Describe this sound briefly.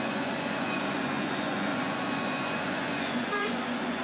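Heavy diesel earthmoving machines running together: a large hydraulic excavator's engine and hydraulics rising and falling in pitch as it digs, swings and loads a dump truck, with the dump truck and a crawler dozer running alongside. A few short knocks stand out.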